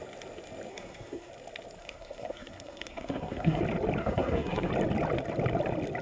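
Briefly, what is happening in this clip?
Scuba diver's breathing through a regulator, heard underwater.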